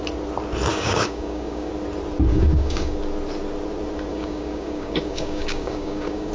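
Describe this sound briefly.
A person chewing a mouthful of food close to the microphone.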